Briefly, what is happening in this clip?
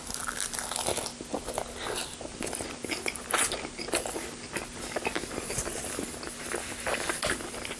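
Close-miked chewing of a bite of Pizza Hut pizza: a steady run of wet mouth clicks and small crunches of crust.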